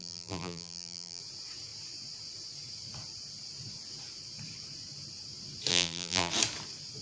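Food-prep handling sounds at a kitchen counter, with green onions on a plastic cutting board: a faint knock about half a second in, then a loud burst of three short crackly rustles about five and a half seconds in and a couple of light clicks near the end. A steady high-pitched hiss runs underneath.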